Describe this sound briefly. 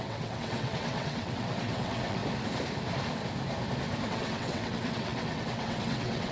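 LHB passenger coach running at speed, its wheels clattering and rumbling over the track, heard through an open coach door with the rush of passing air. Mixed in is the repeated knock of a flat wheel, a wheel with a flat spot worn into its tread.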